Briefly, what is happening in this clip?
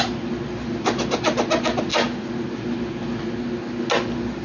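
A hand scratching and rubbing a dog's fur, in several short runs of quick scratchy strokes, over the steady hum of a box fan.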